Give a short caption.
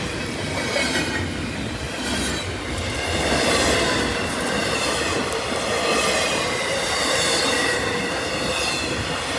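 Intermodal freight cars carrying highway trailers rolling past, steel wheels on the rails with a steady rumble and clatter and a faint wavering squeal over it.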